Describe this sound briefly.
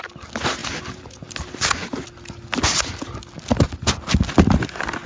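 Irregular knocks, scrapes and rubbing right on the microphone as something presses against and jostles the camera, with no steady rhythm.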